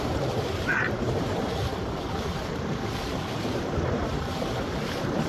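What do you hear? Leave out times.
Strong wind buffeting the microphone over choppy lake water, with waves splashing and slapping against the hull of a small Pelican Bass Raider 10E fishing boat as it moves along.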